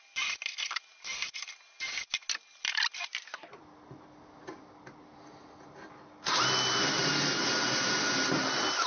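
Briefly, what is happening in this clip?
Irregular scraping and knocking handling sounds.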